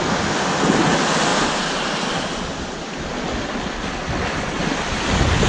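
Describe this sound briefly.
Small sea waves breaking and washing up a sandy shore.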